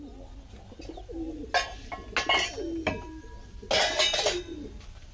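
Doves cooing over and over in low, falling calls, with a few sharp ringing clinks about two seconds in and again around four seconds.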